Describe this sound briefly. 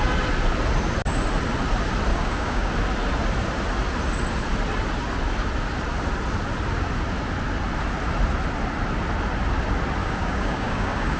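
Steady city road traffic, with cars and motorbikes passing on a multi-lane road and tyres hissing on the wet surface.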